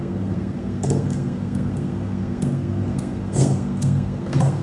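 Lego plastic pieces clicking and rattling as a small motorcycle build is handled and set down on a wooden table: a handful of small separate clicks, with louder knocks about three and a half seconds in and again near the end.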